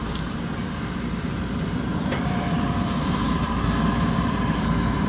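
JCB backhoe loader's diesel engine running steadily while the backhoe arm digs, with a couple of faint ticks.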